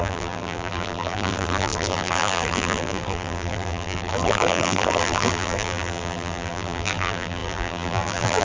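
Water splashing in a shallow stream as a wading angler handles a landed trout at the net, over the steady trickle of the stream. There are two louder splashes, one about four and a half seconds in and one near the end.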